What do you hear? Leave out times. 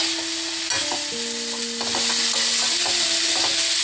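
Potato, carrot and broccoli strips sizzling as they fry in a nonstick pan, stirred with a spoon that clicks and scrapes against the pan now and then.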